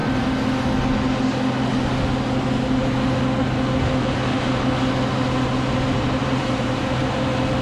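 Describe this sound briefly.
Loud, steady machinery hum with several held tones.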